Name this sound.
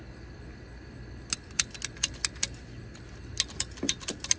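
hose cutter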